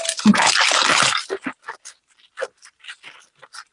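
Clear plastic disposable piping bag crinkling as it is handled: a dense burst of crackling for about the first second and a half, then scattered small crackles.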